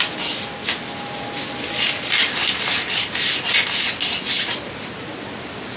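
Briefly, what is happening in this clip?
Large tailor's shears snipping through blouse cloth along a paper pattern.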